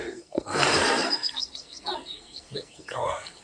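A small songbird singing one quick phrase of high chirping notes, starting about half a second in. Close rustling and handling noises are mixed in, loudest around the same moment.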